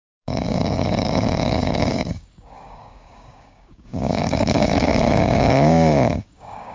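French bulldog snoring in its sleep: two long, loud snores with a quieter breath between them, the second ending in a brief squeaky whistle that rises and falls in pitch.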